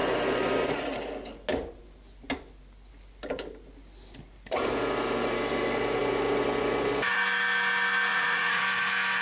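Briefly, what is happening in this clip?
A few sharp clicks and knocks of the milling machine being handled and set.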